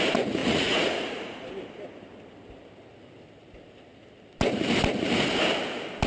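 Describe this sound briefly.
Gunshots from a semi-automatic AR-style rifle, each with a rolling echo. The shots come in three strings.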